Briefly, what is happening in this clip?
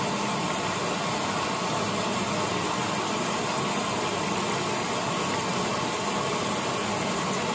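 Late-1970s Maytag A806 top-loading washer running through a large load of sheets: a steady, unbroken wash of noise with a low machine hum underneath.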